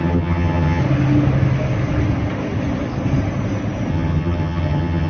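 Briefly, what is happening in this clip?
Ashok Leyland BS-6 diesel bus running along the road: steady engine drone and road noise.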